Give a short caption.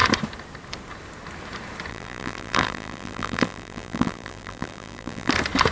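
Mountain bike rolling down a dirt forest trail, heard from a camera on the bike or rider.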